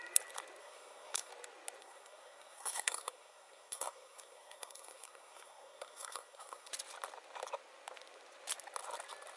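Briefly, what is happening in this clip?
Sped-up handling of a Playmobil ice cream cart set.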